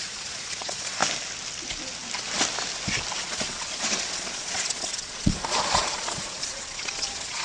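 Cardboard egg flats in a dubia roach bin rustling and scraping as a hand rummages through them, with a steady papery hiss and many small crackles and clicks. A few dull knocks sound in the handling, the clearest a little past halfway.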